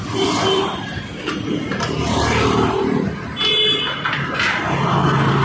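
Key and latch of a motorcycle fuel filler cap clicking as it is unlocked and flipped open, over street traffic noise. There is a short high beep about three and a half seconds in, and a low engine hum grows louder near the end.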